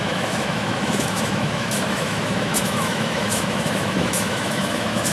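Steady engine and fan drone of a Hovertravel passenger hovercraft idling on its landing pad while passengers board, with frequent short crackles over it.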